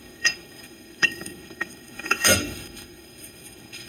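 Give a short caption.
Small metal carburetor parts clinking as they are dropped into the metal dip basket of a carburetor parts-cleaner can and handled. The clinks come one at a time, some ringing briefly.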